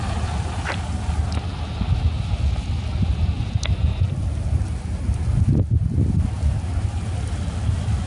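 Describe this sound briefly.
Quantum 614 power wheelchair driving on concrete: its electric drive motors running and solid tyres rolling, with wind buffeting the microphone.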